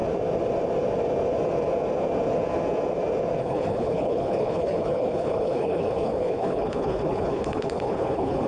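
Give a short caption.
Multirotor drone's motors and propellers humming steadily.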